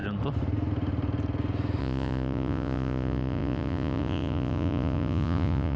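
TVS Apache RTR 160 4V single-cylinder motorcycle engine running steadily under way at low speed, a constant drone with no sharp events.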